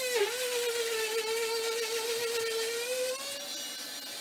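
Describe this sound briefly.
Oscillating cast saw with its attached dust vacuum running steadily while cutting through a leg cast. Its motor tone dips in pitch several times as the blade bears on the cast.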